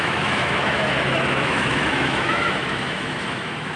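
Steady rushing noise of nasi goreng being cooked at a street stall: the wok's gas burner and rice frying, mixed with road traffic. It eases slightly near the end.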